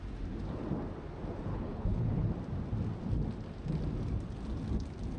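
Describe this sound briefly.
Thunder rolling over heavy rain.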